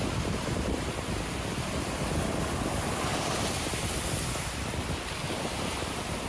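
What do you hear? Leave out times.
Ocean shore-break surf breaking and washing up the beach in a continuous rush of overlapping waves.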